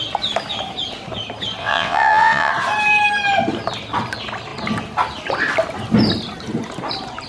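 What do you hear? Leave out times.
Ducklings peeping in fast runs of short, high cheeps.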